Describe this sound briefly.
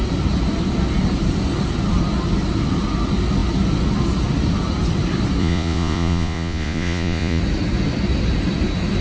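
Steady low rumble of the cabin noise inside an Airbus A321 airliner.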